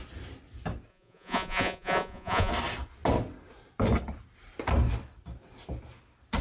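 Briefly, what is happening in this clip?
Kitchen knife scraping and knocking on a plastic cutting board in irregular strokes as the skin is cut away from raw fish fillets.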